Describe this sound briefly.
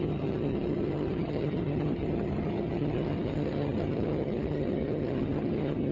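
1995 Kawasaki ZX-6R's inline-four engine pulling at highway speed under a heavy rush of wind noise.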